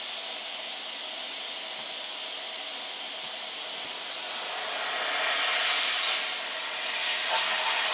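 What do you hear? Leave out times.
Steady hiss of air rushing through the small plasma cutter's torch and unit.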